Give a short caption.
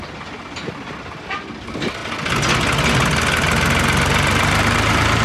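Modified New Holland 3630 tractor's diesel engine running while driving.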